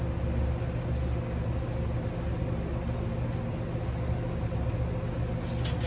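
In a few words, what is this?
machine hum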